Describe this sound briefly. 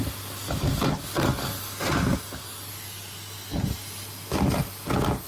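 Vacuum cleaner running with a steady hiss and hum, broken by many short, irregular knocks and rubs from balloons and fluff against the nozzle.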